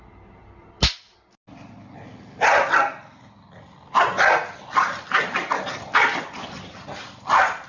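A sharp click about a second in, then corgis barking at each other in a string of loud, quick barks.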